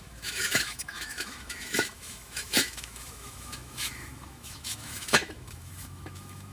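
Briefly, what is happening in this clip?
Rubber inner tube being pulled out of a tempo tyre on its steel rim: rubbing and scuffing of rubber on rubber and metal, with a few sharp clinks.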